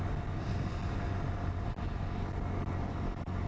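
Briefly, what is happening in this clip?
Honda MSX125SF Grom's 125cc single-cylinder four-stroke engine pulling under load up a long hill, with wind rushing past.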